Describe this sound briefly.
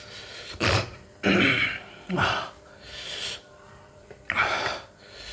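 A man's heavy gasping breaths.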